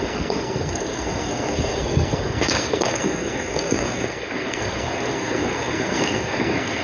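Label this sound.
insects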